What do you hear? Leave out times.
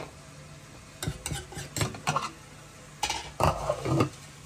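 Vegetables (bottle gourd, pumpkin and greens) frying with a steady sizzle while being stirred, a cooking utensil scraping and knocking against the pan at irregular moments.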